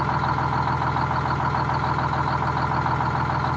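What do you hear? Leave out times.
Detroit Diesel 6-71 two-stroke inline-six diesel in a bus idling steadily.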